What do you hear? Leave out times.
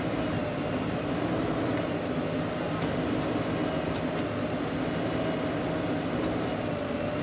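Diesel engines of a JCB 3DX backhoe loader and a farm tractor running together as a steady drone. A thin whine above it wavers slightly in pitch.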